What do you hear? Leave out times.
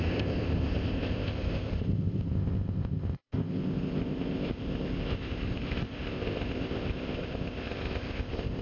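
BMW F650GS motorcycle running steadily under way, recorded on the moving bike, with engine and wind noise blending into a dense steady rumble.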